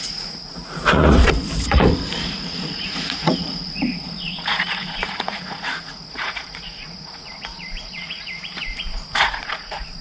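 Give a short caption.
Scattered clicks and knocks from a long-handled propane weed torch being handled and readied for lighting.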